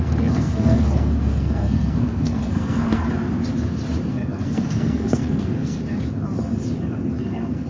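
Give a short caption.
Bus interior while moving: a steady low engine and road rumble, with muffled voices of people talking in the background.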